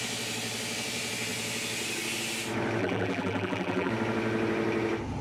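Workshop machinery running: a steady motor hum with a loud hiss of air over it. The hiss cuts off about two and a half seconds in and the hum carries on.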